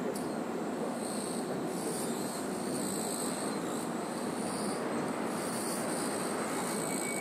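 Summer insects singing in a steady, pulsing high drone. Under it is a low steady hum from the stopped DE10 diesel-hydraulic locomotive idling at the platform.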